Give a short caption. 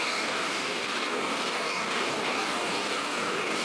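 Helicopter running at lift-off power: a loud, steady rush of turbine and rotor noise that cuts in abruptly.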